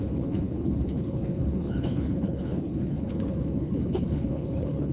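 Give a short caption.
Steady jet airliner cabin noise in flight: an even, deep drone of turbofan engine and airflow, with a thin steady tone running through it.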